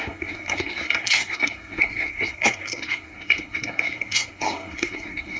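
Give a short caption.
A person eating a bowl of pho close to the microphone: quiet chewing and mouth clicks, with a few sharper clicks.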